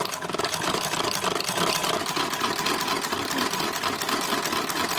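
Hand-cranked Singer 28K vibrating-shuttle sewing machine running fast, its needle bar and shuttle mechanism clattering in a rapid, even stream of clicks that cuts off suddenly near the end.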